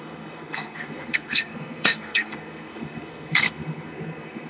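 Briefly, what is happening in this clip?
Laboratory glassware clinking a handful of times, sharp single clicks spread out over a steady low hum, as a glass separatory funnel and beaker are handled.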